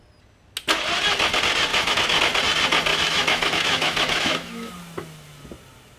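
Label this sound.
car starter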